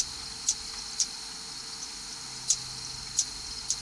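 Sharp snapping clicks of high-voltage spark from an MSD 6AL ignition box and its coil arcing across a spark tester's gap, about seven at irregular intervals as the trigger contact is made and broken: the box is putting out a strong spark.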